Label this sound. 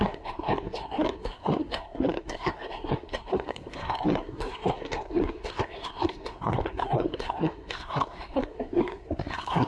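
ice chewing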